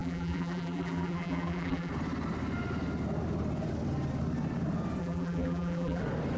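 F-15J fighter's twin Pratt & Whitney F100 turbofan engines, loud steady jet noise as it flies a low pass, with a brief dropout just after the start.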